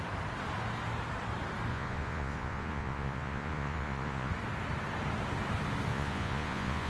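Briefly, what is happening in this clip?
Steady road traffic noise: cars and other vehicles running along a multi-lane road, with a constant low rumble.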